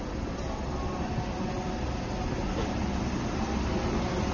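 WAP-7 three-phase electric locomotive passing close by at low speed: a steady rumble of wheels and running gear with the hum of its motors and blowers, growing slowly louder, with a couple of faint clicks from the rails.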